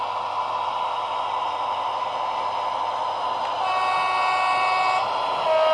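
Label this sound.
model train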